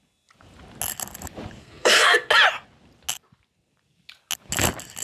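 A woman coughing and clearing her throat, with two quick coughs about two seconds in and another near the end: her throat is burning from food with too much pepper.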